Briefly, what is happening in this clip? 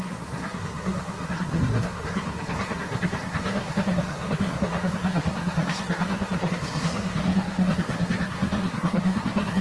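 Steam locomotive hauling a train of coaches, working steadily and growing louder as it approaches.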